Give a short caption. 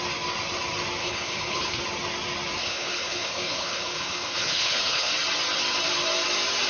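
Band sawmill running with a steady mechanical hum, not yet in the teak log.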